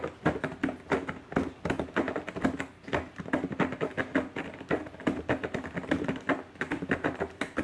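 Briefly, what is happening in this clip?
A cat busy with its head down in a cardboard box close to the microphone: a dense, rapid run of clicks and rustling that keeps on with a few short breaks.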